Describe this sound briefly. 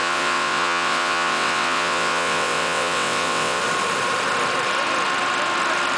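Hot air balloon's propane burner firing continuously into the envelope to heat the air during inflation: a loud, steady roar with a few faint steady tones running through it.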